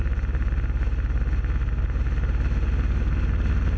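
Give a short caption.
Motorcycles cruising at a steady speed on the highway: a constant low engine drone mixed with road and wind rush.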